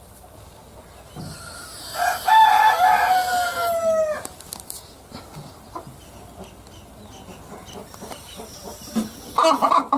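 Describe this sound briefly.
Chickens calling.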